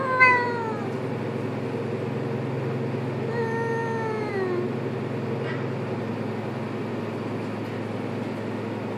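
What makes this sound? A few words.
cat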